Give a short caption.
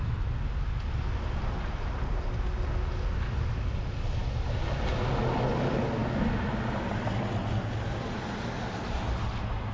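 Wind rumbling on a camera microphone while cycling.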